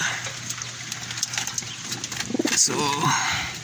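Racing pigeons cooing in their loft, with scattered small clicks and rustles from the birds and perches.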